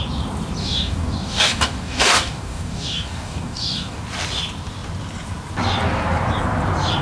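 Small birds chirping in short, falling high notes, repeated every second or so. About one and a half seconds in there are two brief loud noises, and a steady hiss starts about five and a half seconds in.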